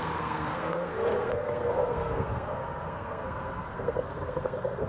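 BMW 335i's N55 turbocharged straight-six with a catless downpipe pulling away. The engine note rises about a second in, then holds and falls off a little, turning fluttery near the end.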